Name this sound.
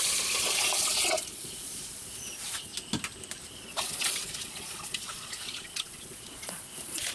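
pouring water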